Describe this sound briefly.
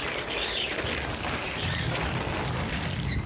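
Polythene sheet crinkling and rustling, with loose bird seed and husks pattering, as the spilled seed is tipped out of the plastic onto another sheet.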